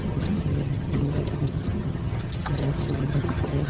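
A wooden chair being carried and set down on carpet, giving a few faint knocks over a steady low rumble of room noise.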